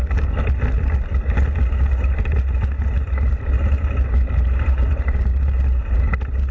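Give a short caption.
Mountain bike rolling along a dirt-and-gravel trail, heard through a bike-mounted camera: a loud, steady low rumble of wind and trail vibration on the microphone, with scattered clicks and rattles from the bike over the stones.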